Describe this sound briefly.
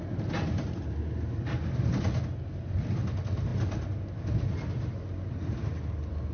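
Steady low rumble of a moving bus heard from inside, with occasional rattles.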